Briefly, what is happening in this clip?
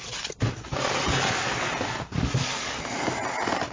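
Snap-off utility knife blade slicing through a styrofoam sheet.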